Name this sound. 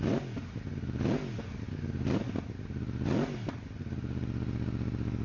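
motorcycle engine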